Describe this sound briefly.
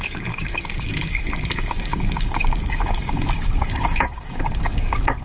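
Underwater sound picked up through a waterproof camera housing: muffled swirling water and bubbles, broken by scattered sharp clicks and knocks.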